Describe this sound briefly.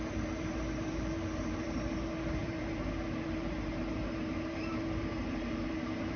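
DHC-6-300 Twin Otter's twin PT6A turboprop engines and propellers, heard from just behind the cockpit, running at low power with a steady drone and a constant hum.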